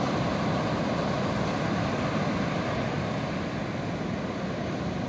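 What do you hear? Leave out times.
Pacific Ocean surf breaking on a sandy beach: a continuous wash of waves that grows slightly louder and softer in turn.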